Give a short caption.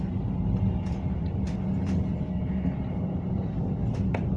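Inside a moving tram: a steady hum from the running tram.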